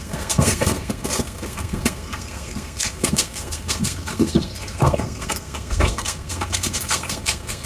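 A horse's hooves being picked out: faint, scattered scrapes and knocks of the hoof pick and of hooves set down on the barn floor, the loudest knock about four and a half seconds in.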